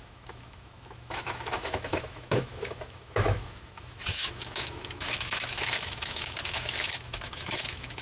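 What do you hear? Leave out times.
Foil trading-card packs crinkling and a cardboard card box being handled and opened, with irregular tearing and rustling of packaging.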